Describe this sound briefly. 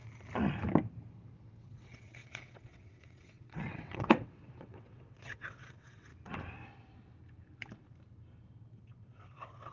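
Skin being pulled off a flathead catfish with pliers: a series of short, irregular tearing and scraping tugs with quiet gaps between them.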